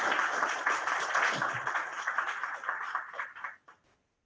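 Applause from many hands clapping, dying away about four seconds in.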